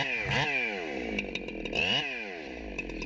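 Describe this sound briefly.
Husqvarna 372XPW two-stroke chainsaw, its carburetor and chain still being dialed in, revved up and dropped back again and again.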